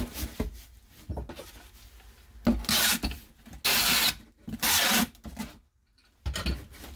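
Handheld tape gun pulling packing tape across the bottom of a cardboard box, three strips of about half a second each, with rustling as the flaps are folded before and a thump near the end as the box is moved.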